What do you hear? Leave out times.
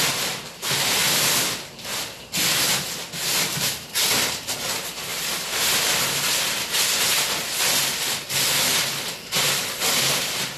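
Paraglider canopy fabric rustling as it is handled and smoothed out by hand, in irregular swishes that come and go.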